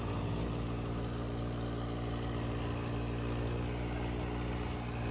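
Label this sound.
tractor engine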